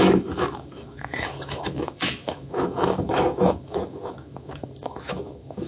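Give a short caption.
A child chewing sweets close to the microphone: wet mouth sounds with small crunches and bites, broken by scattered sharp clicks.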